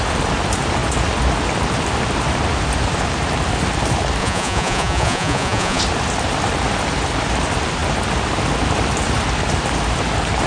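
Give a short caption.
Steady rain falling on wet pavement, drops splashing into shallow standing water, with a few sharper single drop hits standing out.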